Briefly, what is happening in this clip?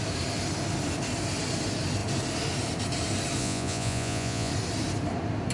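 Fiber laser cutting machine running while it cuts sheet metal: a steady rushing hiss with a faint hum.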